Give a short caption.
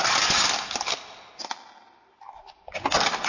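A car tyre rolls over and crushes small plastic toys, making three separate bursts of crunching and cracking with quiet gaps between them.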